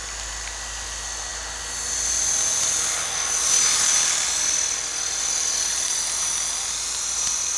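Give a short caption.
Electric T-Rex 450-class RC helicopter in flight: a steady high whine from its motor and rotor.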